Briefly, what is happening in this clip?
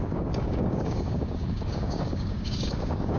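Wind rushing over the microphone of an action camera on a moving bicycle, with steady road noise and scattered short clicks and rattles.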